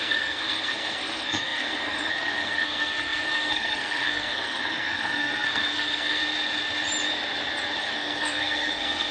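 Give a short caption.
2020 Gulf Stream BT Cruiser 5240's electric slide-out motor extending the slide room.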